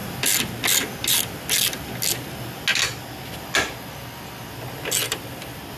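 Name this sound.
ratchet wrench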